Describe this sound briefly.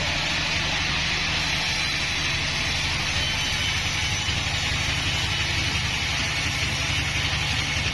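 Band sawmill (a Bandsaw36 from Pandan, Taiwan) running steadily, its vertical blade ripping lengthwise through a mahogany log. A low machine hum lies under a continuous hiss of the cut.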